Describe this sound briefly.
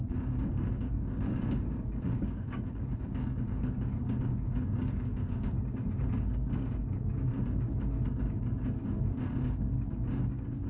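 Steady low rumble inside the moving cabin of the Dallenwil–Wiesenberg aerial cableway, its carriage running up the track rope at speed, with a few faint knocks.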